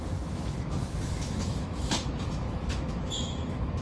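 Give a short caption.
Steady low rumble of a passenger train running, heard inside the carriage.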